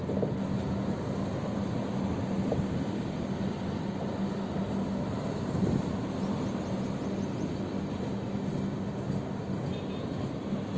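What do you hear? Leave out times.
Passenger train coaches running through a station at speed without stopping.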